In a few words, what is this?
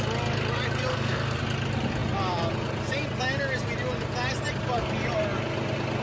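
tractor engine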